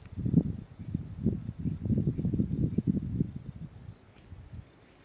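An insect chirping high and regularly, about every half second, under the low, irregular rustling thumps of footsteps through the vegetation and the handheld camera moving, which die away about four seconds in.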